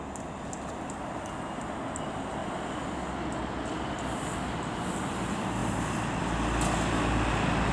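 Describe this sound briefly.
Road traffic passing on a city street.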